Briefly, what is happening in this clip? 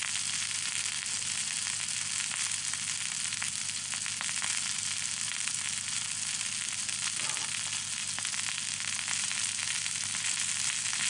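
Food frying in a skillet over a campfire: a steady sizzle with a dense, fine crackle.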